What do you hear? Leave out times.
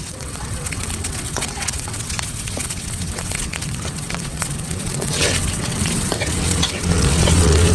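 Metal spatula scraping and clanking against a steel wok as rice is stir-fried over high heat, with a steady sizzle beneath the many quick strokes.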